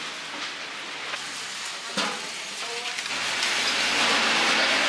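Steady sizzling hiss of skewered food grilling, swelling louder about three seconds in. A single sharp knock about two seconds in.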